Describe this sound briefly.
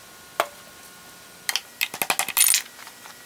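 Metal-on-metal clinking and rattling from the steel spindle, gears and cone pulley of an Atlas Craftsman lathe headstock being worked loose and slid apart by hand.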